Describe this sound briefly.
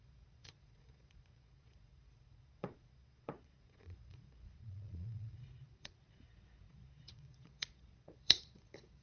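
Small plastic clicks and handling noise from an Arctic Cat throttle/stop switch being fitted back together by hand, its greased contacts seated in the housing. Scattered light clicks.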